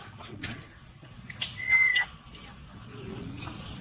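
A short, high, whistle-like animal call about two seconds in, held at one pitch for about half a second, among light clicks and rustles.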